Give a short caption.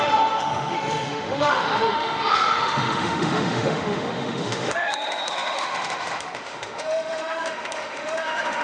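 A handball bouncing and slapping on a wooden sports-hall floor, mixed with voices calling out on court, all echoing in the large hall.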